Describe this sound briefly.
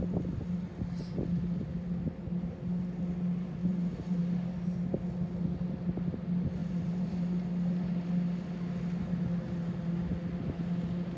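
Forage harvester chopping standing maize, with the tractor pulling the trailer alongside: a steady machine drone with a strong low hum, slowly getting louder as they come closer.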